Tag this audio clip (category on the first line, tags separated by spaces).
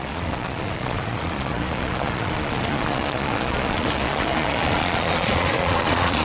Sound effects > Vehicles
car road tire